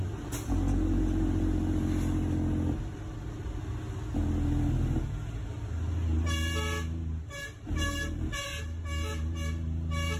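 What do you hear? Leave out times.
Truck's Cummins ISM inline-six diesel running, its pitch shifting down and up in steps.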